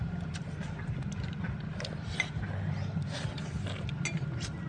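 Eating with a metal spoon from a dish: scattered small clicks and knocks, one sharper about halfway through, over a steady low hum.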